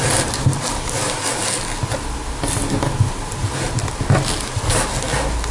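Light taps and soft rustles of hands handling and folding felt pieces on a tabletop, scattered and irregular, over a steady background hum.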